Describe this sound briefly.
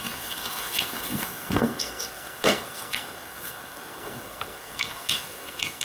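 Light plastic clicks and knocks, about a dozen at irregular intervals, from a small red plastic switch part being handled and fitted into a drill's plastic housing.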